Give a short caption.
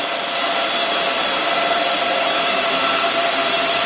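Many cooling fans of crypto-mining rigs running together: a steady loud whirring with a high, even whine.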